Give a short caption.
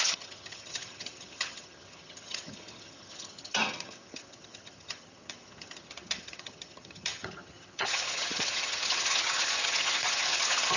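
Battered jeon (Korean pan-fried fish, zucchini and beef slices) sizzling in oil in a frying pan, in three stretches broken by quieter gaps. The gaps hold a few sharp clinks and knocks.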